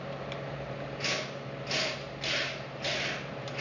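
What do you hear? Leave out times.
Light clicks and knocks of automatic-transmission parts being handled and fitted, over a steady background hum.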